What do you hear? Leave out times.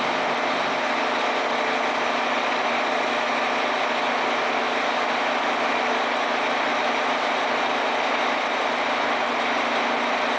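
Fire truck's diesel engine idling steadily, a constant mechanical drone.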